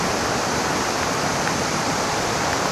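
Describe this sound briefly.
Steady rushing hiss of moving pond water.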